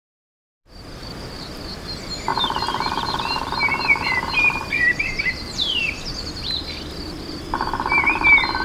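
A common blackbird sings fluted, warbling phrases over two fast drum rolls of a black woodpecker hammering a tree trunk. Each roll lasts about two seconds. A steady high trill runs behind, and the sound fades in after a second of silence.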